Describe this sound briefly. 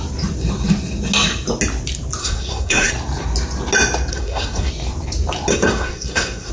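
Steak knife and fork clinking and scraping against a plate while steak and salad are cut.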